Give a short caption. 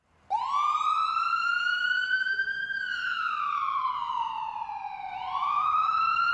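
Emergency-vehicle wail siren.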